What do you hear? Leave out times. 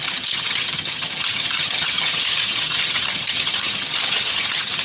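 Fire of dry fronds and brush crackling with dense, continuous pops, burning over a wild boar carcass to singe off its hair.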